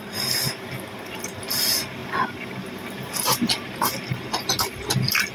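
A person eating with their fingers close to the microphone: a few short breathy hisses in the first half, then wet chewing with quick mouth and finger clicks once the food goes in.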